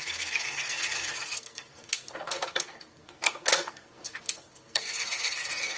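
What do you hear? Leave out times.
Flat hand file rasping along the edge of a steel axe head cut from an old table saw blade, in runs of quick strokes with short pauses between them.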